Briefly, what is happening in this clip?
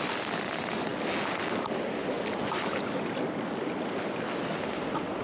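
River Dee running steadily past.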